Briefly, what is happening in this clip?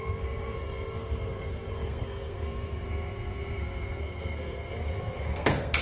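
12-volt DC linear actuator humming steadily as it extends and swings an ATV snow plow blade to one side.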